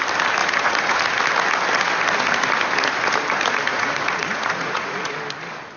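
Audience applauding, a dense, steady clapping that fades away about five and a half seconds in.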